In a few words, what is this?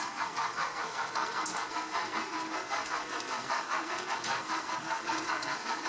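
model train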